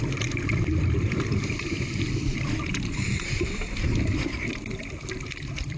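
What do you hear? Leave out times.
Underwater sound of scuba breathing through a regulator.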